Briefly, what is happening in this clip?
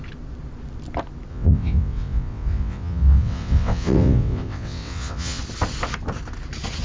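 Close handling noises from a hand moving near the microphone.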